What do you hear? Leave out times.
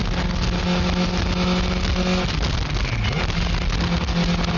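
Legends race car's Yamaha motorcycle engine heard from inside the cockpit.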